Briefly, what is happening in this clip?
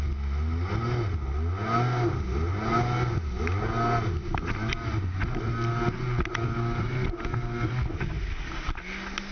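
Jet ski engine running at speed.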